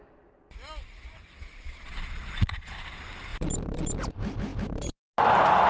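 Action-camera audio from a ski run, spliced in short clips with abrupt cuts to silence. Near the end comes a loud steady rush of wind on the camera's microphone as the skier goes down the slope.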